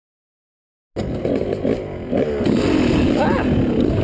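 Silence for about the first second, then a dirt bike's engine cuts in abruptly, running and rising in pitch briefly, with scattered knocks and clatter.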